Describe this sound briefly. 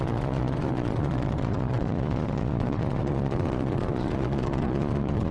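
Space Shuttle Discovery's launch, heard as a loud, steady roar of its rocket engines during the climb after liftoff.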